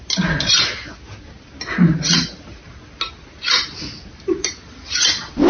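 Steel blade of a Wüsthof Classic 20 cm chef's knife drawn across a rough beach stone in about five short, separate scraping strokes, sharpening the second side of the edge.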